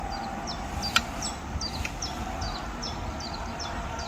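A small bird calling faintly and repeatedly, short high falling notes about three a second, over a low rumble, with a single sharp click about a second in.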